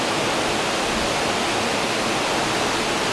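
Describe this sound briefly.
Steady rushing of a shallow brook flowing over rocks.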